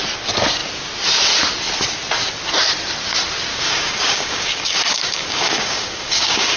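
Stiff paper cut-out and towel rustling under a baby's swiping hand: irregular short rustles and soft scrapes with a few light taps.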